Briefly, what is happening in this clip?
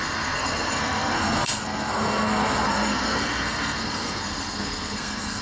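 Steady background hum and hiss.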